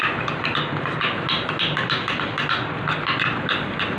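A plastic spoon stirring sauce in a small stainless steel bowl, clicking and scraping against the metal sides in quick, irregular taps, about three or four a second.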